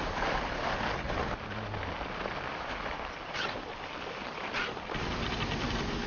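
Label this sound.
skiing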